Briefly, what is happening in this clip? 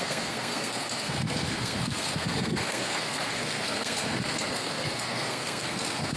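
Steady rain falling in a thunderstorm.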